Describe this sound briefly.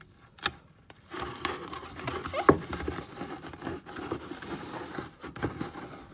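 Handling noise inside a plastic bucket.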